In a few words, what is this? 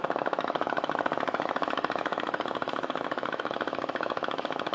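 engine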